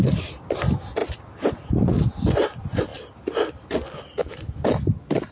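Footsteps of a person walking along a road, an irregular run of short scuffs and crunches, with louder low rumbling thumps of a hand-held phone being jostled at the microphone.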